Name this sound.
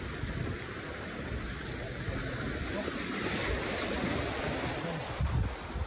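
ocean waves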